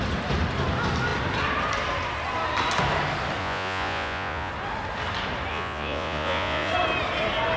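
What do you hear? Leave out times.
Ice hockey rink ambience: background voices of spectators with occasional shouts, and scattered sharp clacks of sticks and puck striking the ice and boards.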